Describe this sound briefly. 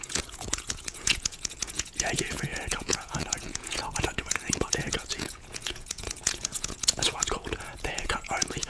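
Scissors snipping and a comb raking close to a microphone, making a dense, continuous run of crisp clicks and scrapes.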